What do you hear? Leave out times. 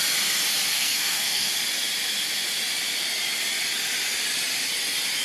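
Compressed air blowing out of a Champion HRA25-12 air compressor's receiver tank through an opened valve under the tank, a loud, steady hiss as the tank is bled of pressure.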